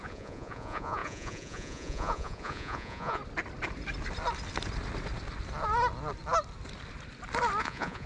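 A flock of mallards quacking in short, nasal calls that come thicker from about five and a half seconds in, with many sharp little clicks among them.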